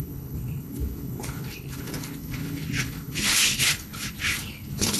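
A plastic bag crinkling and rustling in short bursts, loudest about three and a half seconds in and again near the end.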